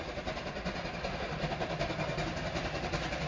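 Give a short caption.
Steam locomotive 3801, an NSW 38 class 4-6-2, approaching along the rails and growing steadily louder as it draws level.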